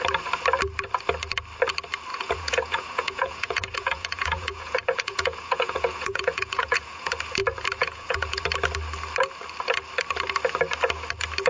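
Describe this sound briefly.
Rain falling, with many close drops tapping and dripping irregularly on hard surfaces, and low rumbling that comes and goes in bursts.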